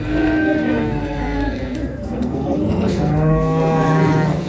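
Young bulls mooing: two long moos, the second lower-pitched.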